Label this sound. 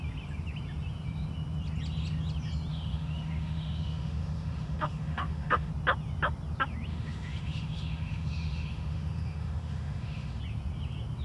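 wild turkey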